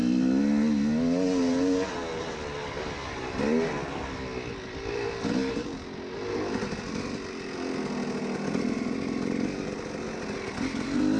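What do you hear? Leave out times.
A 250cc two-stroke dirt bike engine under way, its pitch climbing and dropping again and again as the throttle is opened and closed.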